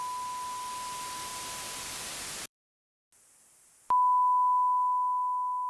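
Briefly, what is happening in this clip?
A sine-wave ping from 16-bit dither test renders, amplified 80 dB, sounds several times, each strike fading away. The first ping has a buzzy ladder of overtones and no hiss, typical of 16-bit truncation without dither. The next three pings sound over a steady hiss of dither noise, and the last over a thin, high-pitched hiss of noise-shaped dither.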